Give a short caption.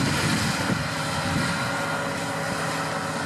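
Deutz-Fahr 6155 tractor running steadily under load, driving a power harrow through the soil.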